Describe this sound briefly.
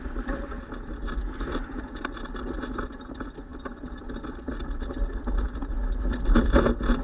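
Riding noise from a bicycle-mounted camera: wind rumbling on the microphone, with tyre and road noise and frequent small rattles and knocks from the bike.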